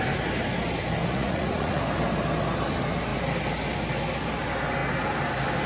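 Tunnel car wash machinery running: a loud, steady wash of noise over a low hum, with no breaks or changes.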